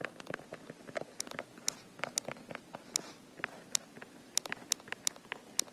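Stylus tip ticking and tapping on a tablet's glass screen during handwriting: a quick, irregular run of sharp little clicks.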